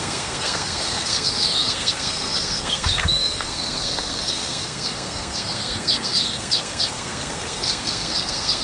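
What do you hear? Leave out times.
Wild birds chirping and trilling in quick high-pitched runs, with a few short whistles, over a steady faint background hiss; a couple of low bumps stand out.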